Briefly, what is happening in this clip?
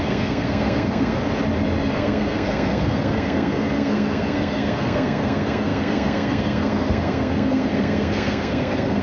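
Freight train flatcars and autorack cars rolling past, a steady, loud noise of steel wheels running on the rails.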